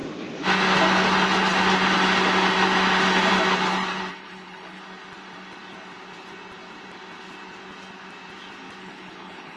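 An electric motor runs steadily for about three and a half seconds with a constant hum and whoosh, then cuts off suddenly. A faint steady hum stays under it afterwards.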